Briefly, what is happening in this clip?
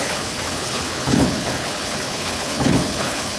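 KAMA TS 74 automatic flatbed die cutter running in production.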